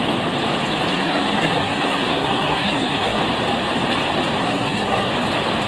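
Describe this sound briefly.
Steady heavy rain falling, an even hiss with a few sharper drip ticks standing out here and there.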